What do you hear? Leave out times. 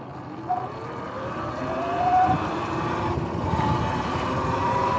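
Sur-Ron X electric dirt bike pulling away from a stop.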